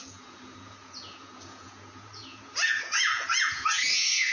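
A dog yelping: a quick run of short high yips starting a little past halfway, then one longer yelp.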